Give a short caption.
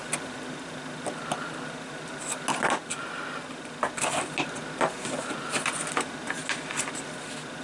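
Small clicks and taps of metal tweezers and small plastic model-kit parts being handled on a cutting mat.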